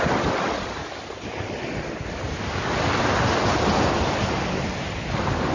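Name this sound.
ocean waves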